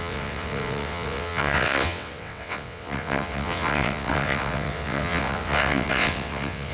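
Excavator's diesel engine running steadily, with a loud scrape about one and a half seconds in and then a run of knocks and clanks as its bucket works the earth bank.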